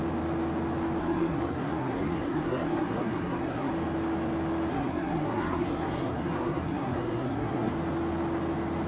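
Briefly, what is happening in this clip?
Loud, steady cabin noise of a Boeing 737-800 in flight, heard from a seat beside the wing: the CFM56-7 turbofan and the rushing airflow make an unbroken drone with a strong even hum.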